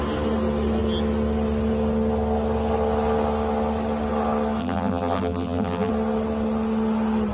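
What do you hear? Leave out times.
A vehicle's engine running under load while driving through deep river water.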